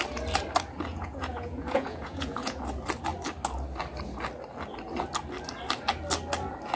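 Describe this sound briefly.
Close-up chewing of fish and rice, with many short, irregular mouth clicks.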